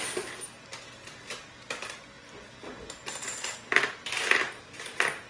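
A capuchin monkey biting and chewing juicy fruit: irregular small clicks and wet smacks, the loudest about four seconds in.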